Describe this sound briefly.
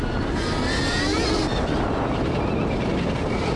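Stark VARG electric dirt bike's motor whining, its pitch rising and falling over and over as the throttle is worked, over a steady rushing noise, heard from a chin-mounted helmet camera.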